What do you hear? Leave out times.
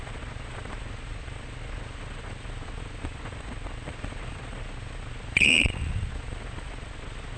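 One short, shrill blast of a referee's pea whistle, blown by the umpire to stop the penalty bully so it is taken again.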